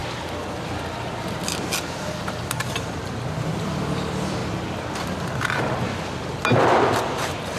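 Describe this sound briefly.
Steady background noise of a busy fish shop, with scattered clicks and knocks from the knives and tools being handled at the cutting counter.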